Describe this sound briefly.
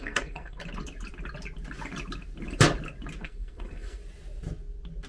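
Hand repair work on metal fittings: scattered clicks, taps and clanks.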